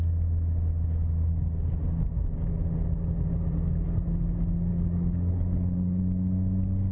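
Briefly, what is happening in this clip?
Turbocharged 2.2 L Ecotec L61 four-cylinder of a 2005 Chevrolet Cobalt with a ZZP Borg Warner S256 turbo kit, heard from inside the cabin while driving.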